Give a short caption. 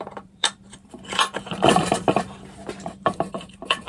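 Workshop handling sounds.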